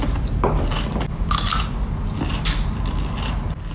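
Mouth-close chewing of a bite of raw cucumber: crisp, irregular wet crunches as the flesh breaks down.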